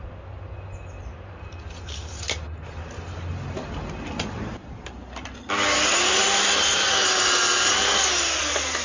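A sharp click about two and a half seconds in, then a DeWalt sliding mitre saw starts suddenly about five and a half seconds in and crosscuts a length of timber with a steady whine. Near the end the motor winds down, its pitch falling.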